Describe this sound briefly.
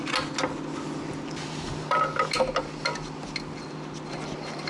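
Light metallic clinks and clicks of a socket, extension and bolts against the engine's metal timing cover as the bolts are started by hand. They come in short groups of a few taps each, with a steady low hum beneath.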